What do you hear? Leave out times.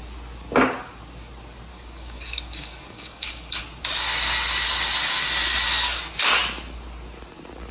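Cordless drill spinning a countersink bit, chamfering a screw hole in a metal box.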